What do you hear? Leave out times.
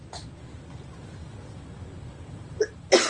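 A person coughing.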